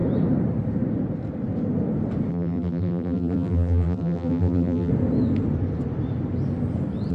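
Outdoor ambience: a steady low rumble with a few short, faint high chirps scattered through.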